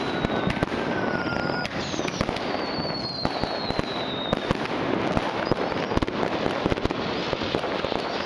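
Dense barrage of fireworks and firecrackers going off all around: continuous crackling thick with sharp bangs, and high whistling tones slowly falling in pitch through the first half.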